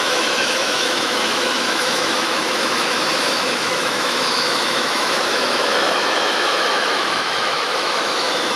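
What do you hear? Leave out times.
Heavy rain pouring down while an electric locomotive hauling a container freight train rolls past, the rain and the passing wagons making one steady rushing noise.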